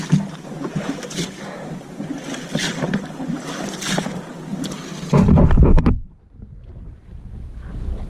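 Water splashing at the side of a small boat, a few splashes about a second apart. About five seconds in comes a loud low rumble of wind on the microphone, which then drops suddenly to a faint hiss.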